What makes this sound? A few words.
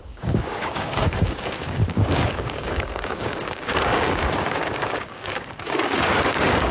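tarp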